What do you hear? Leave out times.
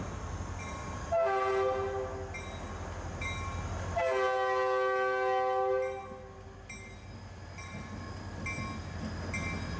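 Diesel freight locomotive horn sounds a short blast.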